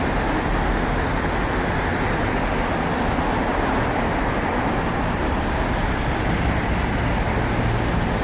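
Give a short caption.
Steady city road traffic.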